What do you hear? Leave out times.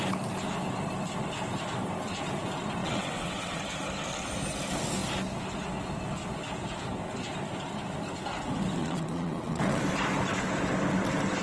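Homemade mini toy thresher machine running with a steady motor hum, while dry stalks fed into it are crunched and rustled by the drum.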